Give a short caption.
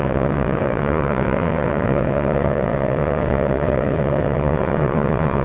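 McDonnell Douglas MD-80's rear-mounted Pratt & Whitney JT8D turbofans running as the jet rolls down the runway.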